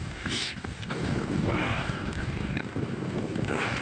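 Wind buffeting the microphone in a snowstorm, a gusty low rumble, with the scattered crunch of footsteps and rustle of clothing and packs as the walkers move.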